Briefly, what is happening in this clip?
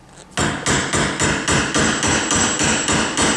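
Claw hammer tapping rapidly on an aluminium telescoping suitcase-handle tube held in a vise.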